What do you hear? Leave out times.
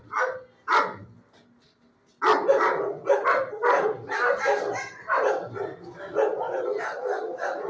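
Shelter dogs barking almost without pause, many barks overlapping one another.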